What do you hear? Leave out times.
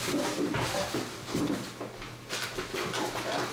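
Paper handling: a greeting card and its envelope rustling.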